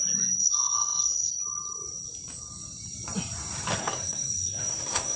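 Insects trilling steadily at one high pitch, with three short even whistled notes in the first half and a few sharp knocks later on.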